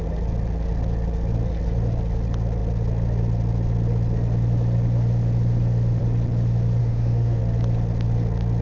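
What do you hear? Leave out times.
Peterbilt 379 semi truck's diesel engine heard from inside the cab while the truck drives a dirt road, a loud low drone.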